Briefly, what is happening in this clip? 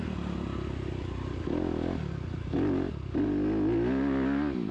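Four-stroke motocross dirt bike engine ridden hard, its pitch repeatedly climbing and dropping back as the throttle opens and shuts and the rider shifts gears. Short clattering knocks come and go over it.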